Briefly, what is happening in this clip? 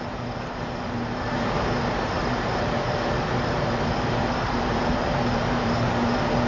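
Station-hall ambience.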